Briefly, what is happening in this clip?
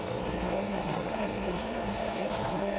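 Miami-Dade Metrorail car running at speed on the elevated track, heard from inside the car.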